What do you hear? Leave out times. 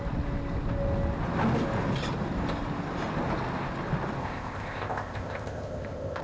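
Hidromek 390 excavator at work: its Isuzu six-cylinder diesel runs steadily with a constant tone under everything.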